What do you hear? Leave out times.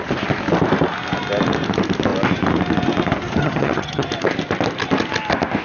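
Paintball markers firing in rapid, near-continuous strings of shots, with voices shouting over the gunfire.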